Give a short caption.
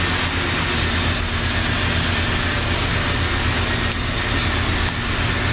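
TIG welding on a 2-inch steel pipe joint: the arc's steady hiss over the low, even hum of the welding setup, with a faint high whistle.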